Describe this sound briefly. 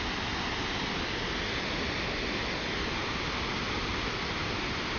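Floodwater of the St. Croix River pouring over the top of a dam in a steady, heavy rush.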